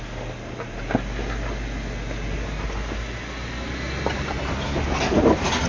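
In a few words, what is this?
jeep engine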